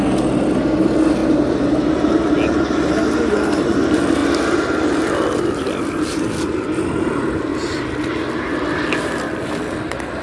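A steady engine drone passing by, loudest in the first half and slowly fading near the end.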